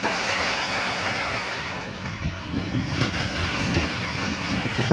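Freight train of open-top goods wagons rolling past on the rails: a steady rumble of wheels on track, with irregular clanks and knocks that come more often from about halfway through.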